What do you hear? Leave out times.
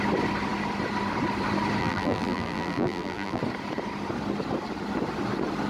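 Inside a car cabin at highway speed: steady tyre and road noise on concrete pavement, with the car's engine running and a constant hum.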